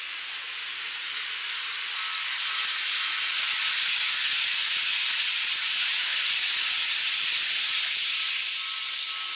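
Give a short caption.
N-gauge model electric trains running on the track.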